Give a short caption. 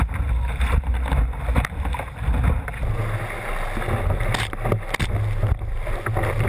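Wind buffeting a microphone mounted on a surf kayak's deck, over the rush of breaking surf and spray, with the splashes of paddle strokes in the water.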